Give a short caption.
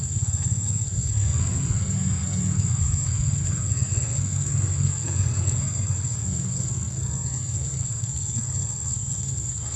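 Steady high-pitched drone of insects calling in the forest, unbroken throughout, over a low steady rumble.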